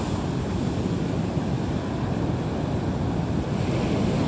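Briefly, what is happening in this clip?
Sea waves breaking and washing onto the shore.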